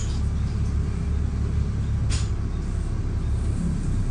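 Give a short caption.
Bus engine running with a steady low rumble, heard from inside the passenger saloon as the bus moves slowly, with scattered rattles and clicks from the body.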